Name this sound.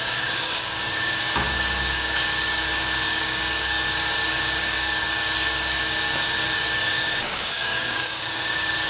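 machine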